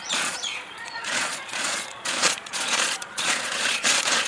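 Transparent polythene sheet crinkling and rustling in repeated strokes as an oiled hand rubs over it.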